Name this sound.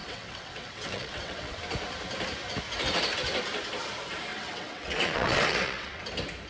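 forklift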